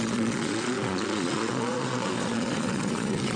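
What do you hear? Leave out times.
Engines of several small demolition derby cars running and revving, their pitch rising and falling over and over above a dense, steady din.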